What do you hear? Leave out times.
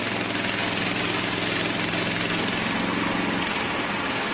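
Gasoline engine of a MechMaxx SM-26 bandsaw mill running under load as the band blade cuts through a log, with a loud, steady hiss of sawing over the engine.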